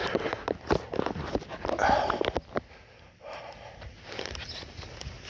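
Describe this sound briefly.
Handling noise from a phone being held and adjusted.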